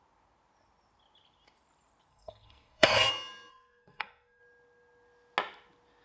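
Three sharp metallic clangs, the first the loudest, each leaving a ringing tone: the axle pivot bush being knocked down into the cast axle beam's bore, with the old bush used as a drift on top.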